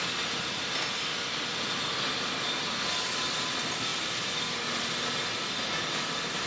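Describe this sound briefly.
Large Mattison surface grinder running.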